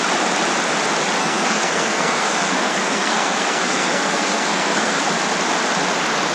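A small, rocky mountain stream running steadily over shallow riffles: an even rush of flowing water.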